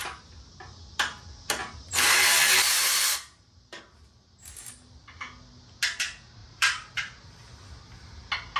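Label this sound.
electric ratchet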